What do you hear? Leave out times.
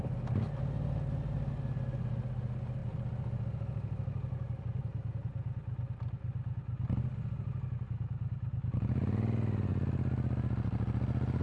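Triumph Speed Twin 900's parallel-twin engine running under the rider.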